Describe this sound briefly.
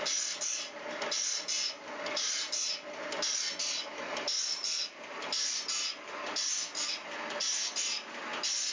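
Automatic band saw blade sharpener.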